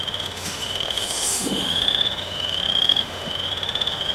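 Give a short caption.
Frogs calling in a steady chorus: short trilled calls, one after another, with a few brief high bird chirps over them.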